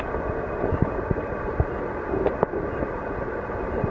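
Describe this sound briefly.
Fast stream water rushing past an underwater camera, heard as a dense, rapid crackling rattle.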